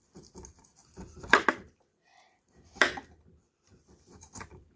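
Knife scraping and cutting the tough skin off a raw jicama, a series of short scraping strokes with two louder ones near the middle.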